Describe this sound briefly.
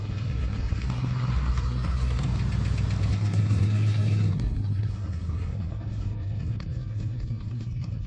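1959 Dodge Coronet's engine running steadily.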